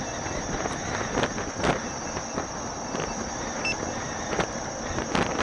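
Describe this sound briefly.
Road and wind noise from riding a Gotway MSuper2 HS electric unicycle, with frequent small knocks from bumps in the pavement. A faint steady high whine runs underneath.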